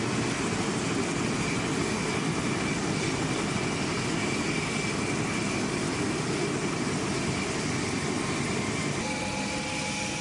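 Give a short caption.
HH-60W Jolly Green II helicopter running on the ground with its main rotor turning: a steady rumble from the rotor and twin turboshaft engines.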